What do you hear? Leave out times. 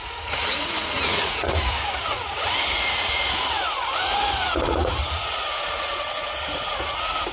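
Power drill spinning a paint-mixer paddle through boiled potatoes in a metal pot, mashing them.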